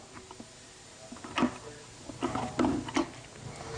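A few faint clicks and knocks as the rubber dust cap is pulled off the back of a plastic headlight housing: one click about one and a half seconds in, a small cluster of clicks a little later, and a sharper click just after three seconds.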